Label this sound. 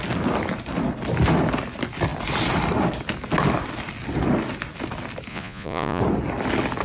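chalk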